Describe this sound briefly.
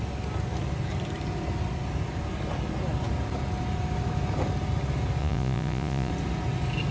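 Steady low rumble of an engine idling, with some street noise over it.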